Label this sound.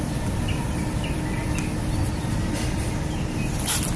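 outdoor ambience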